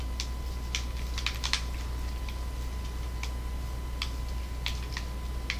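Scattered light clicks and ticks from plastic drink bottles being handled and sipped from, bunched together about a second in, over a steady low hum.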